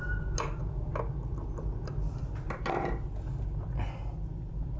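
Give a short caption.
Scattered metallic clicks and clinks of a copier drum unit's metal frame and a hand tool being handled, over a steady low hum.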